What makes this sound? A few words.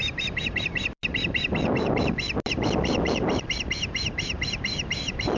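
osprey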